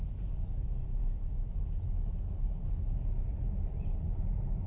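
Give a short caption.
Low, steady rumble of a car driving along a road, recorded on a GoPro Hero 7 Black.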